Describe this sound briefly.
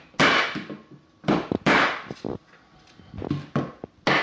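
Hammer striking a scrap of 2x4 held as a tapping block against the edge of a vinyl floor plank, knocking the planks together to close the cracks at the joints.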